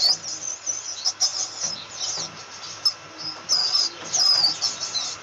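Rat squeaking: a rapid, irregular run of short, high-pitched squeaks and chirps, many sliding up or down in pitch, with a few sharp clicks among them.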